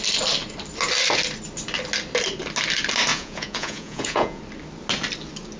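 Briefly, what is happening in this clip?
Forks and cutlery clinking and scraping on plates and dishes at a meal.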